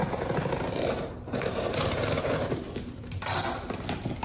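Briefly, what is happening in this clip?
A cardboard package being opened by hand: tape scraping and tearing, and cardboard and paper packing rustling.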